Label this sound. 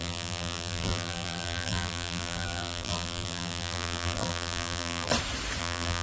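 chopping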